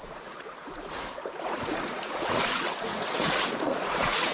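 Legs wading through a shallow, running river, a splashing surge with each stride about once a second, louder from about two seconds in.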